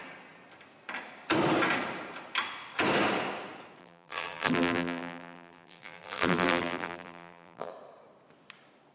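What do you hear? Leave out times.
Hammer blows on a car's steel body panel, the inner wheel arch and sill being straightened.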